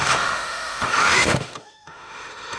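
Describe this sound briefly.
Small electric motor of a remote-control toy car whirring in repeated bursts as it speeds up and slows.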